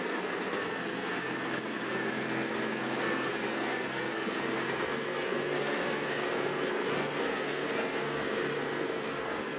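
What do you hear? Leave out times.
A motor cruiser's engine running steadily while underway, loud, with wind and water rushing past the hull.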